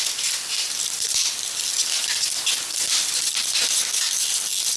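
Latex twisting balloons (a 5-inch tied to a 260) rubbing and crinkling in the hands as they are twisted into bubbles, with a few sharp taps.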